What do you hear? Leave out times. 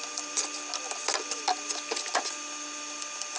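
Scattered sharp metallic clicks and taps of a screwdriver and small parts working the brushes and brush springs out of an Autolite 6-volt starter's end frame, with tools set down on a wooden bench.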